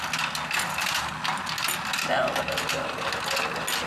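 Battery-powered Let's Go Fishin' toy running: its small motor hums faintly while the plastic gears turning the fish pond click and rattle in a rapid, irregular stream.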